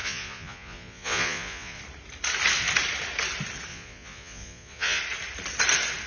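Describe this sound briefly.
Drill rifles being slapped, spun and caught in unison by a drill team: about seven sharp cracks at uneven spacing, each ringing out briefly in the echo of a gym.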